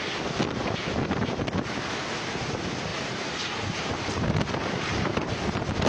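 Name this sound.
wind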